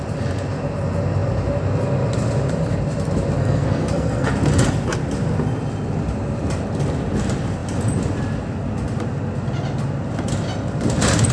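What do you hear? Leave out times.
Mercedes-Benz Citaro O530 II city bus heard from inside while driving.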